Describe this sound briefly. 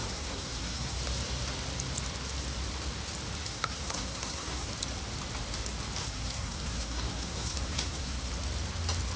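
Steady rain falling on wet paving stones and puddles: a constant hiss with many scattered sharp drop splashes close by, over a low rumble.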